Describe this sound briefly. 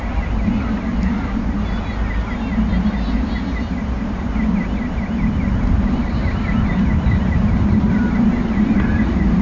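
Birds chirping, with a fast trill repeating in stretches, over a steady low background rumble.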